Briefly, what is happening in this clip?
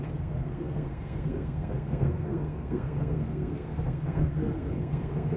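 Steady running noise inside a 24-series sleeper coach at speed: a low rumble of wheels on rail and bogies.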